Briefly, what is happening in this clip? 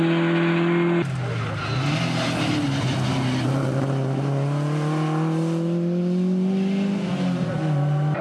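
Škoda 120S rally car's rear-mounted four-cylinder engine driven hard on a tarmac stage. Its note climbs through the revs and drops back on gear changes and lifts for bends.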